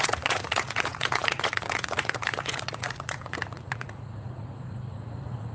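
Audience clapping at the end of a lecture, dying away about three and a half seconds in, leaving a low steady hum in the room.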